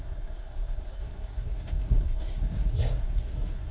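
Passenger railway carriage running on the rails, a continuous low rumble heard from inside the compartment. It grows louder about halfway through as the carriage shakes.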